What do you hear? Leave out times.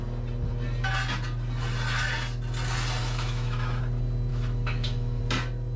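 Ash and coals being scraped and swept out of a wood-fired pizza oven's floor with metal tools.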